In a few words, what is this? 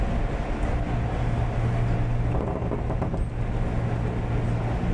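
train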